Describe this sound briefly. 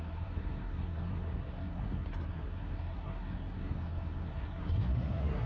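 City street traffic.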